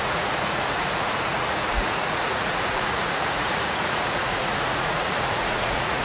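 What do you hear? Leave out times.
Mountain stream rushing over rocks in small cascades: a steady, even hiss of water.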